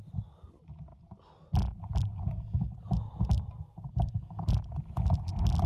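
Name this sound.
mountain bike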